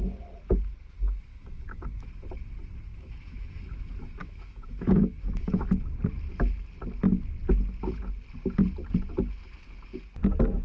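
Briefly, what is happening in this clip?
Wind and water rushing past a small wooden sailing canoe under way.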